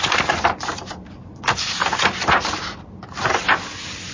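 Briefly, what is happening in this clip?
Hands working on a plastic scale-model kit, making repeated bursts of rustling and crinkling with small clicks.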